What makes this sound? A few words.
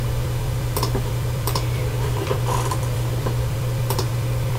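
clicking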